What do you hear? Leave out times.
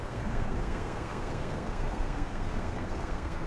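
Steady rush of wind and water noise as a Ranger Tug R25 motors along.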